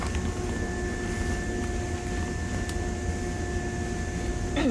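Keisei 3500 series electric train standing still at a station, its equipment giving a steady low hum with a few steady tones. Just before the end comes a brief, loud squeal that falls in pitch.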